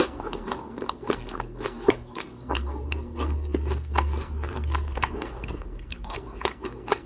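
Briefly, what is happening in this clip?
Close-miked eating of crispy croffles (croissant-dough waffles): crunchy bites and chewing with crackly mouth sounds.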